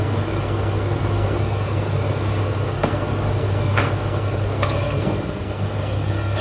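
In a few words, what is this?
simmering curry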